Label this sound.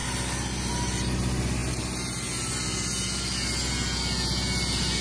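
angle grinder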